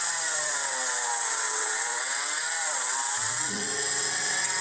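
Dremel rotary tool with a small wire-brush attachment running against metal, scrubbing stray paint off a sewing machine's hand-wheel shaft. Its whine sags in pitch as it is pressed into the work, around two and three seconds in, and picks up again.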